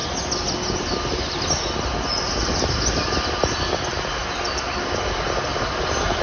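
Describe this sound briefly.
Outdoor ambience: small birds chirping repeatedly over a low, uneven rumble.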